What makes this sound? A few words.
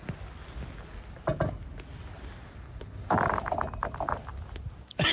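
ice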